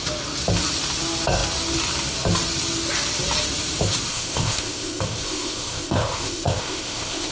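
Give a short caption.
Prawns sizzling in a stainless-steel wok with no oil.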